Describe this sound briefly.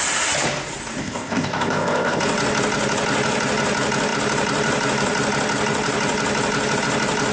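GLK700-6040 industrial programmable pattern sewing machine stitching at a steady speed, its needle strokes in a fast even rhythm.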